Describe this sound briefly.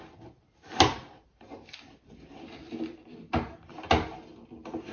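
A beaver dragging a long wooden stick, the branch scraping and knocking on a hardwood floor in irregular bouts.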